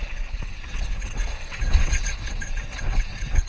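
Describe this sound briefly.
Mountain bike rolling over a loose cobble and gravel trail, its tyres crunching and rattling over the rocks with many small irregular knocks, over a steady low rumble of wind on the camera microphone.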